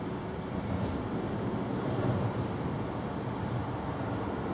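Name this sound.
motor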